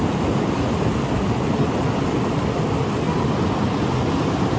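Mountain stream rushing steadily over a small rocky cascade.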